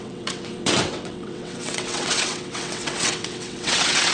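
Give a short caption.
Packing paper being pulled out of a cardboard shipping box and crumpled by hand, in bursts of rustling and crinkling.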